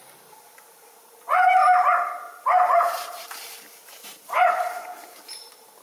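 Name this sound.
dog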